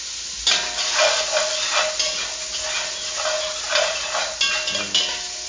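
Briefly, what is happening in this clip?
Sliced fennel sizzling in bacon and chicken fat in an enameled cast-iron pot as it caramelizes.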